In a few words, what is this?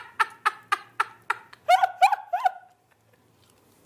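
laughter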